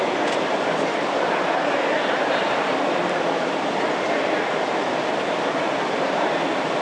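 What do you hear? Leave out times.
Steady, indistinct chatter of many people talking at once in a large legislative chamber, with no single voice standing out.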